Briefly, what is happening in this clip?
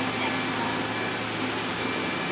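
Many robot vacuums running at once: a steady blend of suction-fan whir and motor hum.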